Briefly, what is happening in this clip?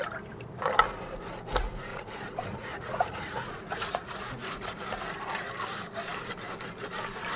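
A metal cooking pot being scrubbed out with a handful of green plant sprigs and lake water: a scratchy rubbing and scraping against the pot, with many small clicks, and water trickling and splashing as it is tipped out.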